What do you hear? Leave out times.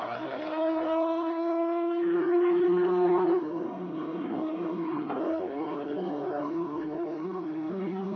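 BMW 3.0 CSL Group 2 race cars' 3.2-litre straight-six engines revving hard on track, mixed with other historic touring cars.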